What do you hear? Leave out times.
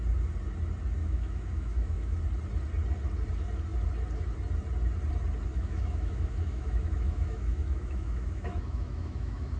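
Radiant floor heating system pushing water through red PEX tubing loops at the manifold while air is purged from the lines. It makes a steady low rumble and hum.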